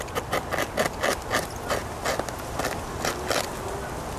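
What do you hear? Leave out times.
North American beaver gnawing a tree trunk, its incisors scraping and chipping the wood in runs of rapid crunching clicks with short pauses between them.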